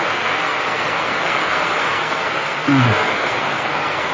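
Steady rushing noise of a fan running at high speed. About three seconds in, a short low grunt falls in pitch.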